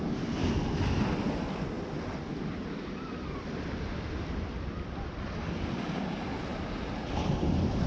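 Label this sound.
ocean waves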